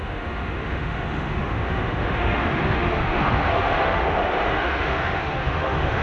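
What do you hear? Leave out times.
Boeing 787-9 airliner's GEnx-1B turbofan engines on the landing rollout.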